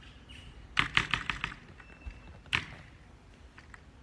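Keystrokes on a computer keyboard: a quick run of about six keys, then a single louder keystroke.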